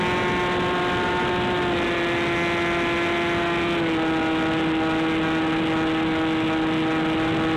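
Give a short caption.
Model airplane's motor and propeller running steadily at high throttle, heard close up from on board as a loud, steady whine.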